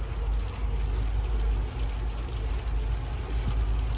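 Steady low background hum with no distinct events.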